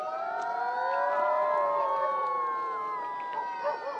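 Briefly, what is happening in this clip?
Several children hidden in the dark howling long, overlapping ghost 'uuuh' sounds, each voice sliding slowly up and down in pitch.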